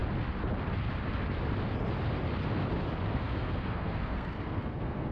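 Loud, steady wind buffeting on an action camera's microphone at downhill speed, mixed with the rumble and rattle of a Specialized Stumpjumper 29 mountain bike rolling over dry, loose dirt.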